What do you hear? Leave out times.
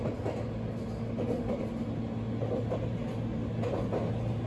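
ET127-series electric train running along the line, heard from inside the car: a steady rumble of wheels on rail.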